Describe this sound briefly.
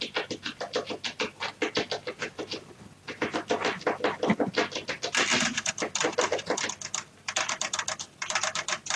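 Pet rats scrabbling about a plastic cage with wood-shaving bedding.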